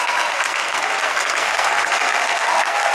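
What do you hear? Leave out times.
Audience applauding steadily, with a few long, high-pitched calls rising over the clapping.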